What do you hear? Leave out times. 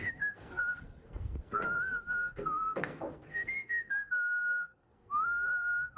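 A man whistling a tune in short phrases, the notes stepping up and down, with a few short knocks and clatters of tools being handled.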